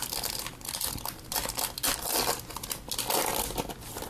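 Foil trading-card pack wrapper crinkling in the hands in several short, irregular bursts, with cardboard cards sliding against each other.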